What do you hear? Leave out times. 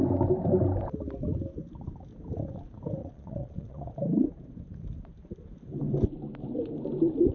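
Sea water splashing and slapping at the waterline as scuba divers go in off an inflatable dinghy.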